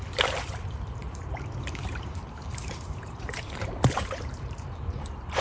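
A dog wading in shallow water, with a few short splashes and sloshes as it moves and dips its head; the loudest splash comes near the end as it flicks its head up out of the water. A steady low rumble runs underneath.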